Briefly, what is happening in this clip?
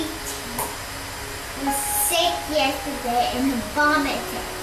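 A young girl's high-pitched voice in short bursts, talking and partly singing, away from the microphone.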